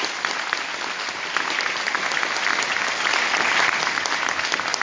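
An audience applauding: many people clapping steadily at once.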